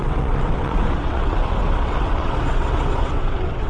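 Semi truck's diesel engine idling steadily, a loud even rumble heard close by.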